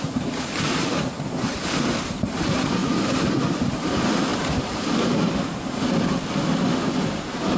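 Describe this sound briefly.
Dog sled runners sliding and rattling over glacier snow while the team pulls, a continuous rough swishing with uneven surges, mixed with wind buffeting the microphone.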